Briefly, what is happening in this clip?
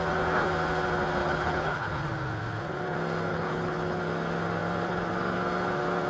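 Benelli Leoncino 250's single-cylinder engine accelerating.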